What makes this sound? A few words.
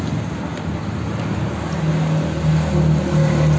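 vehicle engine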